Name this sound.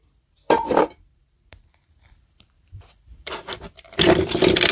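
erasers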